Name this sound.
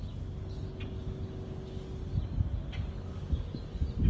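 bird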